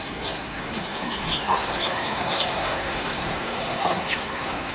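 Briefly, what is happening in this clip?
Rural outdoor ambience: birds chirping and calling now and then over a steady high-pitched insect drone.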